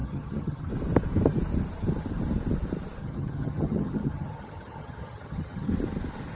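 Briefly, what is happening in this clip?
Wind buffeting the microphone in irregular gusts.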